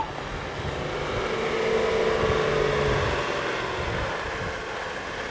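Off-road 4x4's engine running as it drives up a sand dune, with wind on the microphone.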